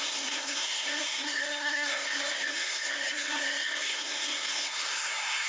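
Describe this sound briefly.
Chicago Electric oscillating multi-tool with a carbide tile blade running steadily as it grinds out grout along the edge of an old floor tile, a high hum over gritty scraping. Its pitch dips for a moment a few times as the blade is pressed harder into the grout.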